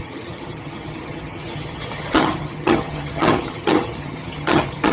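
Wooden spatula stirring agar-agar into simmering coconut milk in a non-stick pan. From a little past two seconds in, it knocks against the pan six times, about two a second. Under it runs the faint steady hiss of the simmering pan.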